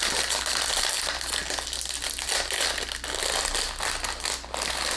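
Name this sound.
plastic wrapper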